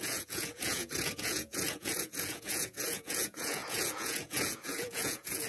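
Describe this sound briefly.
Hand saw cutting into a birch trunk.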